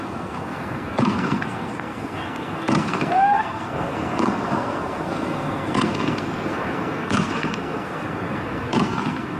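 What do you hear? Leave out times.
Fireworks going off.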